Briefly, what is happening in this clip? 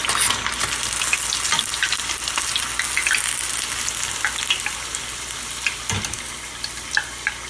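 Chicken lollipops deep-frying in hot oil in a stainless steel pot: a steady crackling sizzle full of small pops as the pieces are stirred and lifted out with a metal slotted spoon, finished frying.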